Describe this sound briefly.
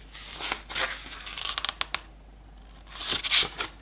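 Album packaging being handled and unwrapped.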